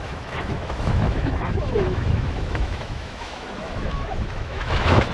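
Wind buffeting the microphone and water rushing past the hulls of a foiling Viper catamaran under sail. It ends in a loud splash near the end as the boat capsizes and the sail goes into the water.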